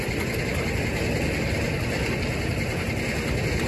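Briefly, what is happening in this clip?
An engine idling steadily, a constant running noise with no change in pitch.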